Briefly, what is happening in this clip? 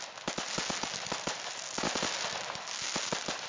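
Fireworks display.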